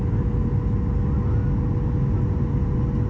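Cabin noise of a Boeing 737 MAX 8 in descent, heard from inside the cabin: a steady low rumble of airflow and the CFM LEAP-1B engines, with a steady hum running through it.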